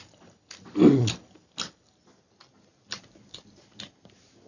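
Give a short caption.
Close-miked eating by hand.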